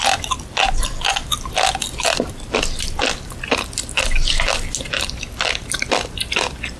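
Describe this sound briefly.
Close-miked chewing of a mouthful of tobiko (flying fish roe).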